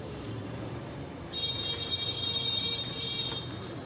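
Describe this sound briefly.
Street traffic running in the background.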